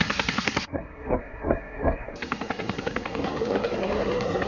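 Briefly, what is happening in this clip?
Helicopter rotor chop.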